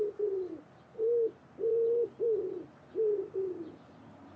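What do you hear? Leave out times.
Male common wood pigeon cooing: repeated phrases of low hoots.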